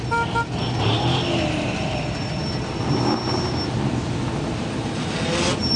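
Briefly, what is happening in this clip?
Several classic Chevy C10 pickup engines rumbling in slow cruise traffic.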